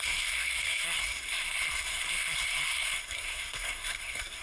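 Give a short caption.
Snowboard sliding and scraping over packed snow.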